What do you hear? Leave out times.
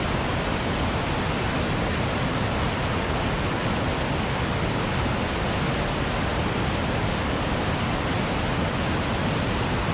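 Steady, loud rush of a whitewater creek rapid pouring over a steep drop.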